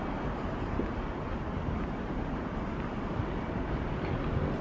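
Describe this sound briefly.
Steady outdoor rumble of wind on the microphone mixed with distant city traffic.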